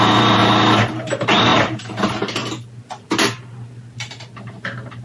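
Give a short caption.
Brother electric sewing machine stitching across fabric in short runs.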